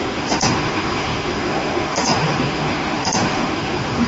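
Three faint, sharp double clicks about a second apart over near silence.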